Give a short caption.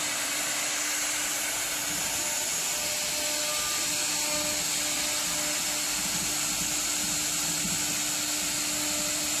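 Two HQD 6 kW air-cooled spindles of a double-head wood CNC router running at high speed and routing pockets into a wood board, a steady high whine with cutting noise.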